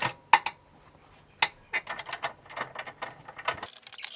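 Socket ratchet clicking in short runs as it cranks the screw of a scissor-type motorcycle lift, winding the bike down. About three and a half seconds in, a hissing, crackly noise takes over.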